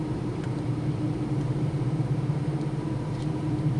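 Car engine and road noise heard from inside the cabin while driving: a steady low drone.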